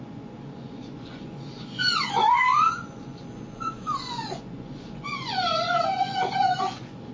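American Pit Bull Terrier whining: four drawn-out cries, each sliding down in pitch. The first and loudest comes about one and a half seconds in, and the rest follow at intervals to near the end.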